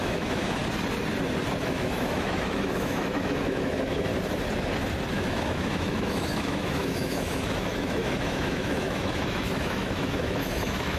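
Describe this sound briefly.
Freight train rolling through a grade crossing, a steady noise of wagons running over the rails with no break.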